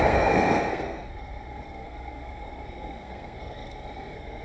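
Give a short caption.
A train running through a rail yard.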